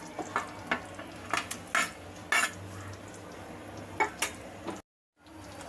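A ceramic plate and a wooden spatula knocking and clinking against a cooking pan as fried mutton koftas are slid off the plate into curry gravy: a dozen or so sharp knocks over a few seconds, the loudest two around the middle. The sound cuts out for a moment near the end.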